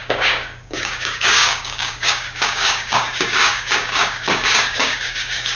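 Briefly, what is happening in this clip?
Plastic squeegee scraping over transfer paper laid on a cut vinyl decal, burnishing it down in quick repeated strokes.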